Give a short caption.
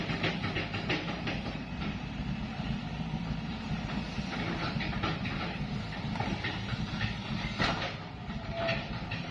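An engine runs with a steady hum.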